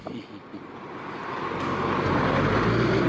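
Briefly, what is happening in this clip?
City street traffic with a motor vehicle passing.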